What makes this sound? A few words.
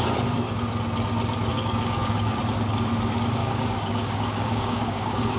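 truck engine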